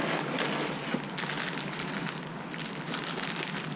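Plastic parts bags from a model truck kit crinkling and crackling quietly as they are handled, with a few small clicks from the parts inside.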